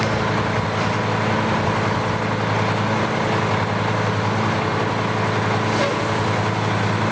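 Garbage truck's engine running with a steady low drone as the truck moves slowly forward, with a few faint ticks over it.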